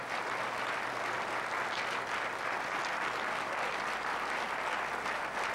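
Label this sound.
applause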